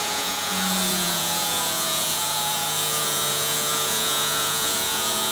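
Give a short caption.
Corded angle grinder with a cut-off disc cutting steel, its loud hiss running throughout.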